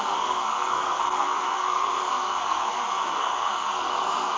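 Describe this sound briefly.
Hair dryer running steadily, blowing hot air to heat and soften clear vinyl film being stretched over a goggle lens: an even rush of air with a faint high whine.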